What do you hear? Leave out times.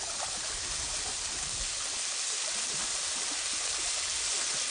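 Ribeye steak sizzling in a hot cast-iron skillet: a steady, high hiss of meat and fat frying.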